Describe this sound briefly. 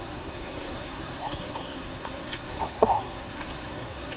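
Men eating fried chicken and rice by hand, with scattered chewing and lip-smacking clicks, over a faint steady high insect drone.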